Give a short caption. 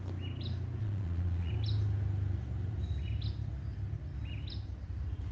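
Budgerigar giving short rising chirps.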